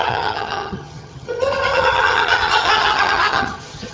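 Young men laughing and calling out, in two stretches with a short lull about a second in.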